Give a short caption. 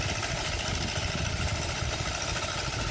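Small engine of a two-wheel hand tractor working a flooded rice paddy, running steadily at a distance. A low, gusty rumble of wind on the microphone lies under it.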